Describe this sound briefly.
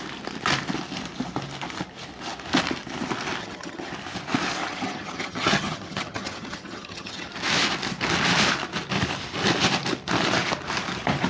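Plastic courier mailer bag being handled and pulled open by hand: irregular crinkling and crackling, with sharp snaps of the plastic now and then.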